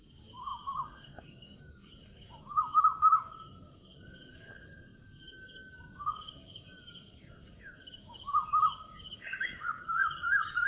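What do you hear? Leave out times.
A bird calling outdoors in short runs of quick repeated notes, about a dozen runs.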